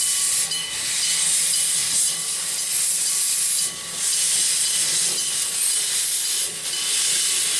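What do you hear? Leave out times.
1909 Porter steam locomotive hissing steadily as it moves off, steam jetting from around its cylinders while it pulls its passenger cars past.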